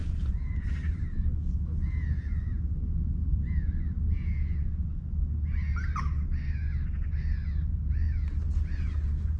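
A bird giving a series of short, harsh, caw-like calls, a dozen or so, coming most thickly in the middle, over a steady low rumble that swells near the end.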